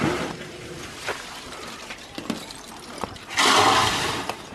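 Woven plastic sacks of charcoal rustling as they are handled, with loose charcoal crunching and a few small clicks. A louder rustling rush lasts about a second, starting about three and a half seconds in.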